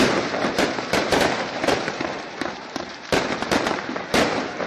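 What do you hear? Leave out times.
Aerial fireworks, rockets and shells, going off in a rapid, dense series of bangs and crackles with hardly a pause.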